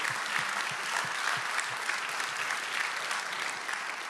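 A congregation applauding steadily, the clapping beginning to die away near the end.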